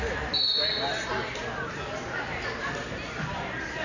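Referee's whistle blown once, a short steady blast about half a second in, restarting the wrestling bout, over the chatter of spectators in a gym. A low thump is heard at the start.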